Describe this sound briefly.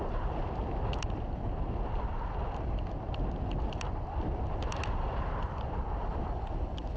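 Mountain bike rolling fast over a dirt and gravel trail, with wind rushing over the microphone and scattered clicks and rattles from the bike.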